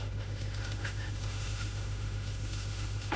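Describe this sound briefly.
An egg omelette frying gently in a small non-stick pan while a wooden spatula scrapes under it to fold it, knocking sharply against the pan a handful of times. A steady low hum runs underneath.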